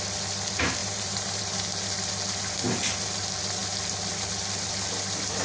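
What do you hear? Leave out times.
Curry sauce sizzling and bubbling in a metal pan on a gas burner, with a few sharp knocks of the stirring spoon against the pan.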